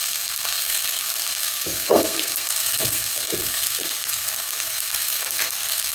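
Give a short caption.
Red chillies, onion and turmeric frying in hot oil in a metal kadai, a steady sizzle with a few short knocks.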